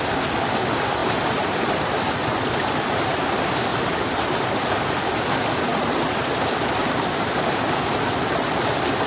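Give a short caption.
Fast-flowing forest stream rushing over rocks in a small cascade: a steady, unbroken rush of water.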